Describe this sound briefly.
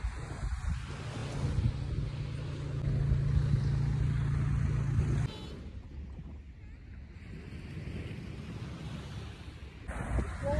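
Ocean surf washing in, with wind rumbling on the microphone.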